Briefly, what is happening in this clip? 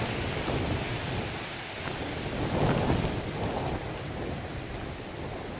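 Strong wind buffeting the microphone over the steady wash of ocean surf.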